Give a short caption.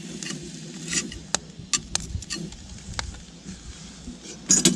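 A knife and metal utensil clinking and scraping against a pan and metal pots over a campfire, in irregular knocks, with low rumbling bumps now and then.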